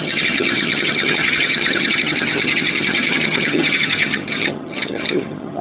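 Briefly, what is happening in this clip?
Fishing reels' ratchet clickers buzzing in a fast, even run of clicks as line is pulled off, the sign of fish taking the baits.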